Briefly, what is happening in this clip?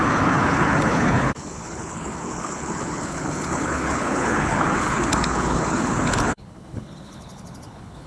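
Outdoor ambience of distant road traffic: a steady whoosh that slowly swells and fades as vehicles pass.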